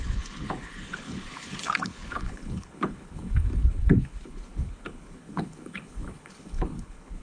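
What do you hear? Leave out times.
A fishing kayak on calm water: scattered light knocks and clicks from the hull and gear, with soft water sounds and a low rumble.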